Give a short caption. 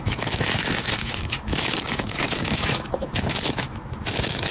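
Clear plastic packaging and small zip-lock bags being handled, crinkling and rustling in irregular bursts.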